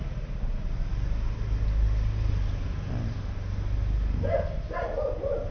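Street noise: a steady low rumble of passing traffic. About four seconds in, a dog barks several times.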